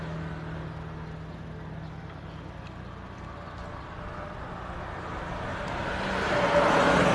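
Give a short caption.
Passing road traffic.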